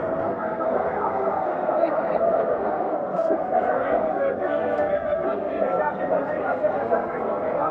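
Many voices talking over one another at a steady level: the chatter of a crowd of deputies in a large legislative chamber, with no single voice standing out.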